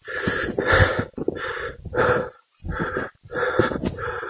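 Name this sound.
breathing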